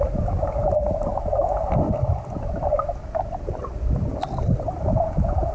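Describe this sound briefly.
Muffled underwater sound through a submerged GoPro Hero 5's microphone: irregular rumbling and gurgling of sea water moving around the camera.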